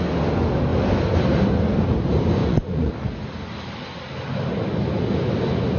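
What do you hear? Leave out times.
Toei Oedo Line linear-motor subway train pulling into an underground platform and braking to a stop: a continuous rumble of wheels and running gear with a motor whine whose pitch shifts as it slows.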